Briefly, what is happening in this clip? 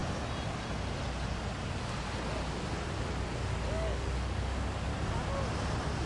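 Steady wash of ocean surf on a sandy beach, with a low rumble of wind underneath.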